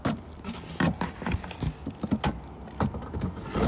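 A Rover push mower rattling and knocking as it is wheeled and handled on pavement: a string of irregular clatters and bumps, the loudest near the end.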